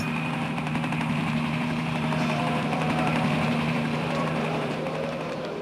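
A steady mechanical drone with a low hum, swelling slightly in the middle and fading toward the end.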